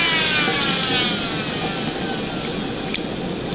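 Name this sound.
bone saw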